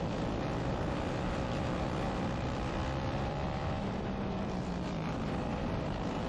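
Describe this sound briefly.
Dirt kart engine heard from onboard the kart, running hard at racing speed. Its pitch rises and falls repeatedly as the throttle opens on the straights and closes into the corners.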